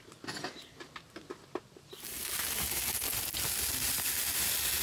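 Marinated pork and chicken wings sizzling on a charcoal grill, a steady hiss with small crackles that starts about one and a half seconds in. Before it, a few light knocks.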